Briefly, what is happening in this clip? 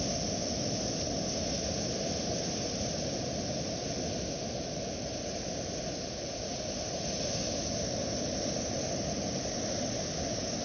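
Steady wash of surf breaking on a shingle beach, a continuous low noise with a constant high hiss over it.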